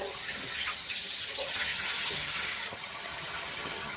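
Cold tap water running into a stainless steel bowl of raw chicken drumsticks, splashing as a hand swishes the pieces. The splashing quietens a little before three seconds in, leaving the steady stream pouring into the filling bowl.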